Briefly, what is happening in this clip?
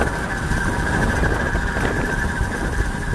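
Freshly rebuilt D8 single-cylinder two-stroke motor-bicycle engine running as the bike is ridden along a bumpy dirt track, with road rumble under it. It picks up revs well under load.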